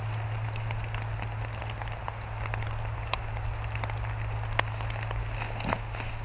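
Freezing rain falling on dry leaf litter, a steady patter with scattered sharp ticks of drops striking leaves, over a steady low hum.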